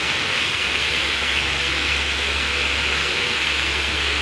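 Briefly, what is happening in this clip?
Steady background hiss.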